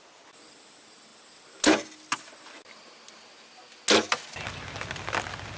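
Two sharp, loud cracks about two seconds apart, each followed within half a second by a fainter crack. After the second pair a low steady hum of outdoor background comes in.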